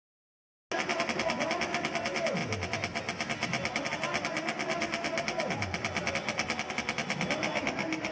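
Motorcycle engine idling steadily, a fast even run of firing strokes that starts abruptly about a second in.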